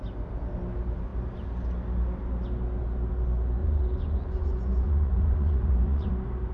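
Low, steady rumble of a heavy engine or machinery out of sight, with a faint hum, swelling a little midway through. Short high bird chirps come every second or two over it.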